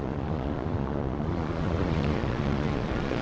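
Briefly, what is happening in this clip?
Ocean surf washing through the shallows, a steady rushing wash with wind buffeting the microphone.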